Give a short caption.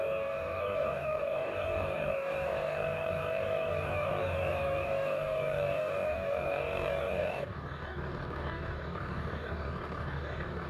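ARB twin air compressor running steadily, a dense rapid pulsing over the idling engine, while inflating a 4WD's tyres from off-road to road pressure.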